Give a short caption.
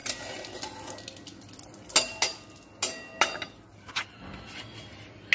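Flat metal spatula knocking and scraping against a metal karai (wok) with oil in it: a string of sharp clanks, about ten in all, some ringing briefly.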